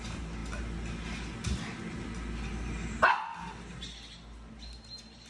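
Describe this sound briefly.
A small dog barking.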